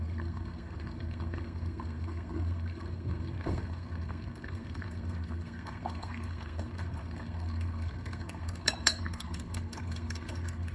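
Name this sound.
kitchenware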